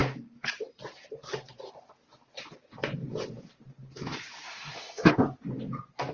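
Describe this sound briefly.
Boxes and card packs being handled on a counter: a scattered run of clicks, knocks and light rustles.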